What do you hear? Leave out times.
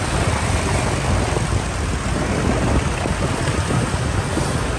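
Busy road traffic noise.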